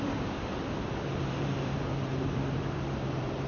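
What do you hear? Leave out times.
Ocean surf breaking and washing in, a steady rush of white water.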